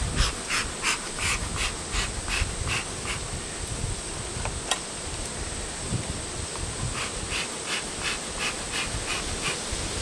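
Bellows bee smoker pumped in quick puffs of hiss, about three a second, in two runs, one at the start and another near the end, as smoke is puffed onto bees at a hive's feed pail. A single sharp click comes about halfway through.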